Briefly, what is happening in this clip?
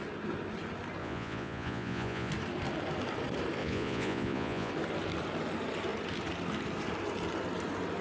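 OO gauge model steam locomotive running along the track with a train of open wagons, its small electric motor and wheels giving a steady hum with scattered clicks.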